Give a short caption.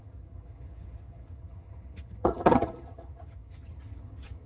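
Night insects chirring steadily in a high, continuous trill. Over it come scattered short rustles and knocks.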